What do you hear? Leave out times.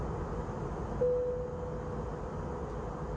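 Steady rush of an Airbus A321's cabin in flight, the engine and airflow noise heard from a window seat.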